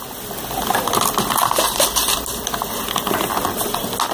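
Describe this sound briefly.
Small screwdriver working on the plastic casing of a cheap hand-crank dynamo flashlight to open it: scattered light clicks and taps of plastic and metal.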